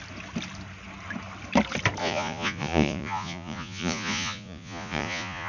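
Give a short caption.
Water splashing and sloshing in a tub of live flathead lobsters, with frequent sharp clicks and knocks over a steady low hum.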